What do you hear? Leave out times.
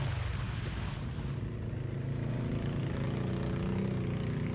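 Polaris RZR side-by-side's engine running under load along an off-road trail. Its note rises and falls repeatedly as the throttle is opened and eased, over tyre and trail noise.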